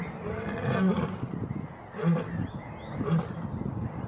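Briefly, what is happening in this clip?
Lion roaring.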